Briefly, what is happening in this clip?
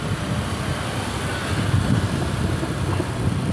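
Motorcycle engine running at riding speed on a street.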